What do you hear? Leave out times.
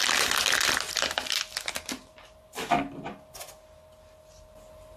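A plastic piping bag of beads and foam balls crinkling as it is handled.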